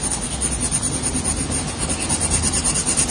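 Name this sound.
coloured pencil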